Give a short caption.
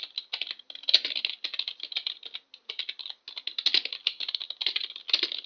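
Fast touch-typing on a full-size wired computer keyboard at about 45 words a minute: runs of rapid key clicks broken by brief pauses.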